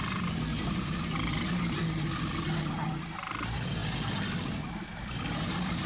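Male American alligator bellowing: a deep, rumbling call that breaks off briefly about halfway through and then resumes.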